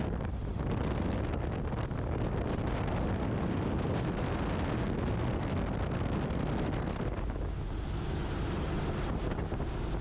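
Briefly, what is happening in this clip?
Raj Hamsa X-Air Hanuman ultralight's engine and propeller running steadily on approach, heard from inside the open cockpit with heavy wind rushing over the microphone.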